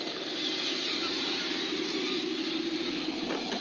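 Traxxas RC crawler's electric motor and gearbox whining steadily as it drives and climbs over loose dirt, a little louder in the second half, with a few light knocks near the end.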